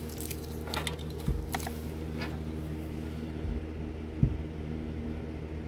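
Small plastic clicks and taps of an LED Christmas light bulb being handled and fitted into its socket on the light string, with a sharper knock about four seconds in, over a steady low hum.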